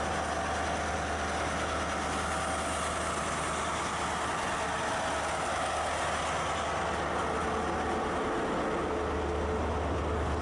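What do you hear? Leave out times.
GWR InterCity 125 high-speed train pulling past the platform, its Class 43 diesel power car giving a steady low drone over the rumble of the wheels on the rails.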